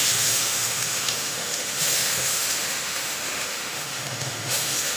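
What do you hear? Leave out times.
Pakoras of batter-coated potato strips deep-frying in hot oil in a wok: a steady sizzle that surges louder several times as fresh handfuls are dropped in.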